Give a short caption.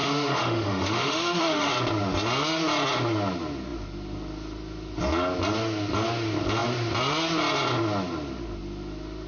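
Honda Prelude's DOHC VTEC four-cylinder heard at the tailpipes through a 4-2-1 header with the catalytic converter removed, revved repeatedly with no load.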